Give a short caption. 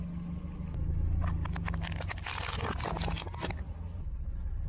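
A car tyre rolling slowly over objects and crushing them, over a low steady rumble of the car.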